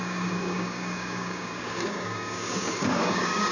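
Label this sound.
3D printer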